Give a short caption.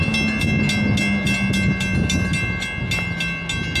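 Railway level-crossing warning bell ringing with rapid, regular strikes.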